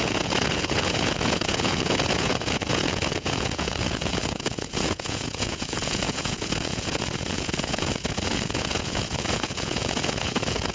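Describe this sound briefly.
Caterham Seven Academy race car at speed, heard from the car itself: loud rush of wind over the microphone with the four-cylinder engine running underneath.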